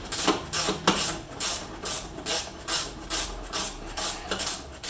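Ratcheting wrench clicking in quick back-and-forth strokes, about three to four a second, backing out a bolt.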